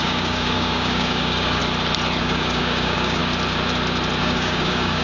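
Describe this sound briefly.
The 10,000-watt generator welder's engine running steadily at constant speed, powering the cable system, an even drone with no change in pitch.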